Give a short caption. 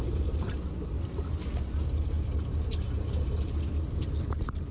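Sportfishing boat's diesel engine running steadily under way, a deep even drone, with a few light clicks and knocks on board.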